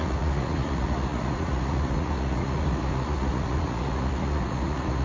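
Steady drone of engine and airflow noise inside the cabin of an Airbus A321-200 in flight, strongest in the low range with a faint steady hum.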